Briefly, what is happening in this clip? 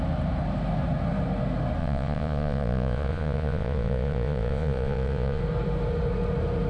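Steady, loud mechanical rumble with a constant mid-pitched hum, from the ventilation hood's fan over a long arrosticini skewer grill.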